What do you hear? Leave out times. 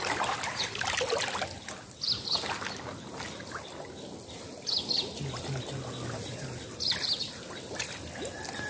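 Shallow water sloshing and trickling with scattered splashes.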